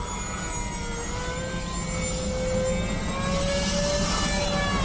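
Twin brushless electric motors with three-blade props of an Avios Albatross HU-16 V2 RC flying boat, whining in flight. The whine slowly rises in pitch and grows louder, then wavers near the end.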